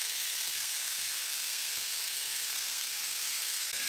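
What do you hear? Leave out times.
Food sizzling as it fries in a pan.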